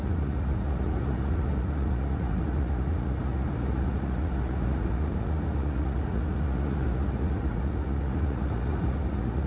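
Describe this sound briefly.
Steady cabin noise inside a Bombardier CS100 airliner on final approach: its Pratt & Whitney PW1500G geared turbofan engines and the rushing airflow as one unbroken roar, heaviest in a deep low rumble, with no change in level.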